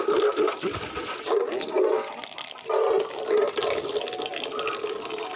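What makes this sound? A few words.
water pouring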